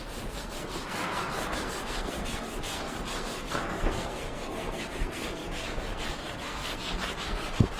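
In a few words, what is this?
blackboard eraser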